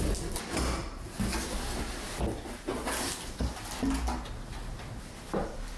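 Cardboard shipping box being unpacked: packing tape sliced with a box cutter, flaps pulled open and a cardboard bottle divider lifted out, giving rustling and a string of separate knocks. Near the end a wine bottle is drawn out of the box.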